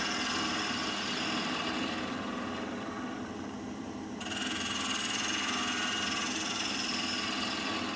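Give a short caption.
Wood lathe running with a steady hum while a detail gouge cuts a spinning maple blank.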